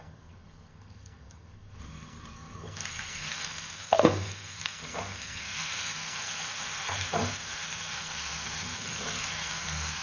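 Ayala (Indian mackerel) shallow-frying in oil in a non-stick pan. The sizzling is faint and muffled under a glass lid at first, then from about two and a half seconds in it is a loud, steady, high hiss. A few short knocks sound over it.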